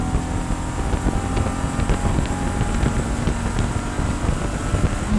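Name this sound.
race car engine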